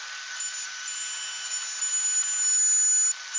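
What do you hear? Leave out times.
A CNC router spindle whining at high speed while its small end mill cuts acrylic. Louder, higher-pitched stretches come and go as the cutter works through the plastic.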